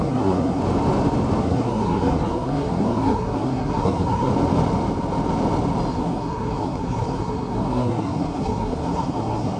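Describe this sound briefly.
Cessna 172's piston engine and propeller droning steadily, heard inside the cabin with airflow noise, on approach to landing.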